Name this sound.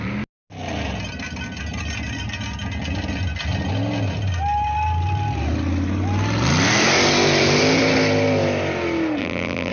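race car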